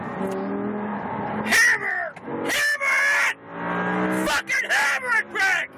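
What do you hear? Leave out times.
Audi R8's V10 engine heard from inside the cabin at track speed, its pitch repeatedly climbing and dropping as it revs up and eases off through the corners.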